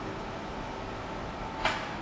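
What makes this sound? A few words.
motorcycle engine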